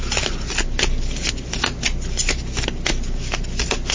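A deck of cards being shuffled by hand, the cards flicking and slapping against each other in a quick, irregular run of sharp clicks.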